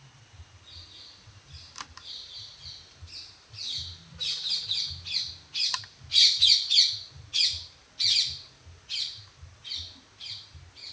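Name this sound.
bird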